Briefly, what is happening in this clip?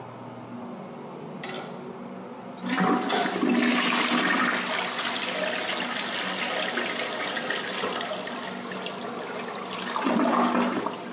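Briggs Altima toilet flushing.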